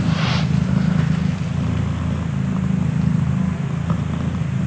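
Mother cat purring low and steadily close to the microphone while her newborn kitten nurses. A brief soft noise comes at the very start.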